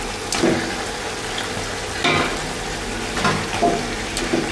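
Raw chicken pieces sizzling in hot oil and spice masala in a large metal pot as they are fried on high heat, while a spatula stirs and scrapes against the pot about five times, the loudest stroke a little over two seconds in.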